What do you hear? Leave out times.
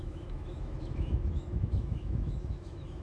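Car driving along a town road: a steady low rumble of road and wind noise.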